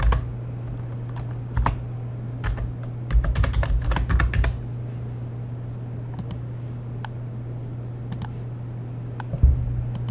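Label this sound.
computer mouse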